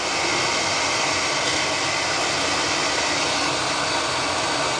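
BWD5-40 stainless-steel variable-speed booster pump running under load, with water rushing through the test pipework and flow meters as a steady hiss. About half a second in it grows a little louder as a valve is opened for more flow, and the drive speeds up to hold 4.5 bar.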